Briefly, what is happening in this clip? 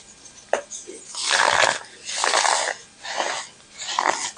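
Blocks of baking soda crunching and crumbling as they are crushed in the hands.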